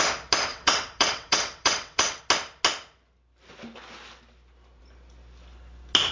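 Hammer blows on a masonry chisel cut into a basalt zeolite rock: a quick, even run of about three strikes a second that stops about halfway, a short soft noise, then one more strike near the end. The chisel is being worked along the rock's natural fault line to start a crack.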